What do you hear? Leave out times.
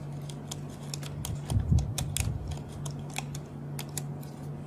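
Irregular small plastic clicks and taps as an 8GB DDR3 laptop RAM module is pushed and seated into its memory slot.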